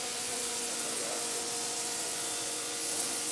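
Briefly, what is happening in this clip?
Pressure washer running while its jet sprays: a steady motor hum over the hiss of water.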